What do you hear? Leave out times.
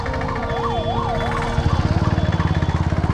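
Ambulance siren yelping, its pitch rising and falling quickly, over the close running of a motorcycle engine.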